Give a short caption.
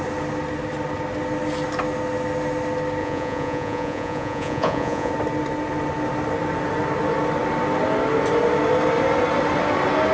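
Baoji CS6250B lathe running with its headstock gears whining.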